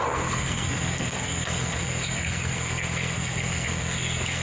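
A loud leafy rustle dying away in the first half second, then a faint run of short high chirps, about eight in a row, from the animal calling hidden inside the thicket, over a steady high insect drone.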